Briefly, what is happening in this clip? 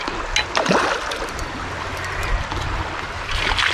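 Water splashing in several short bursts as a hooked smallmouth bass thrashes at the surface while being played in toward the bank.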